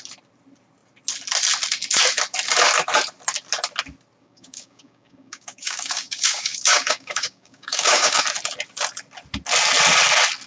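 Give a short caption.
Trading-card pack wrappers being torn open and crinkled by hand, in repeated bursts of ripping and rustling with short pauses between them, and cards being handled.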